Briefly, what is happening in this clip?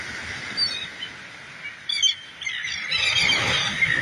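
A flock of seabirds calling in short cries several times.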